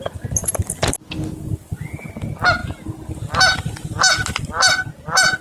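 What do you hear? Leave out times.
Juvenile swan honking.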